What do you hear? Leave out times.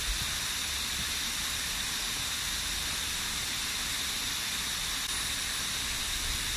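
Small waterfall splashing down a rock face: a steady, even rush of falling water with a low rumble underneath.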